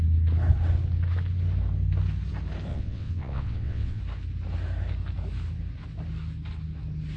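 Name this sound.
footsteps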